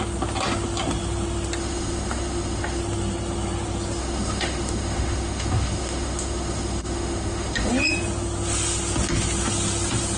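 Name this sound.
cookware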